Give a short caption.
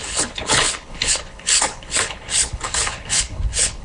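Paper banknotes rustling as they drop onto a rug and onto a cat lying among them.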